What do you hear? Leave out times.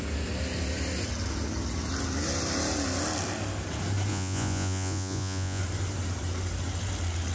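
Dirt late model race cars' engines running on the track, a steady low drone that turns fuller and brighter.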